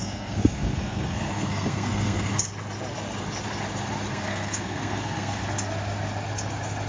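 Kubota rice combine harvester running: a steady engine drone with a constant low hum. A few sharp clicks cut through it, the loudest about two and a half seconds in.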